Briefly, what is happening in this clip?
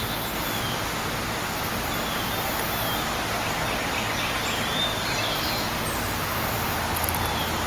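Outdoor garden ambience.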